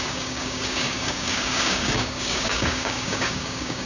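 Leather work boot being pulled onto a foot: faint rustling and scraping of leather, with two dull knocks about two seconds in and a little after, as the foot settles into the boot.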